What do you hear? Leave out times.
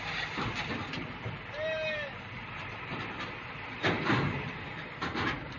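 Hino 500 hook-lift garbage truck's diesel engine running while its hydraulic arm holds the container tipped to unload, with clanks and rattles of metal.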